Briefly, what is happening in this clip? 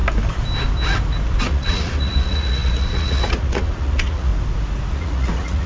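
A steady low engine rumble with scattered clicks and knocks.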